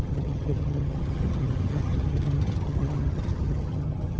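Steady low engine and road rumble heard inside the cab of a 2015 medium-wheelbase Fiat Ducato van driving along a road.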